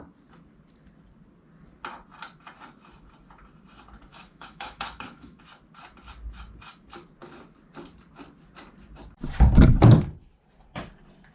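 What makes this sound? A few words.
tool handling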